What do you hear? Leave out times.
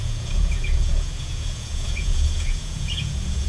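Black felt-tip marker squeaking in short, irregular strokes on paper as the lines are inked.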